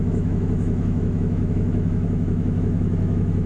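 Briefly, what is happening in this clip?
Passenger ferry's engines droning steadily on deck: an even low hum with a constant hiss above it.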